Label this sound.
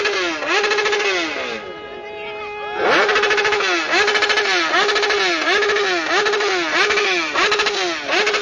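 motorcycle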